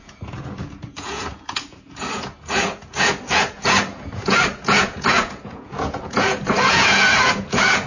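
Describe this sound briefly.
Ryobi cordless drill driving screws through a wooden shelf into the wall: the motor runs in short bursts.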